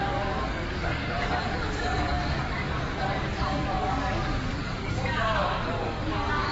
龍陣二號公園, Da’an Dist., Taipei City - in the Park
Morning in the park, Group of elderly people doing aerobics
Da’an District, Taipei City, Taiwan, 20 July 2015, 07:30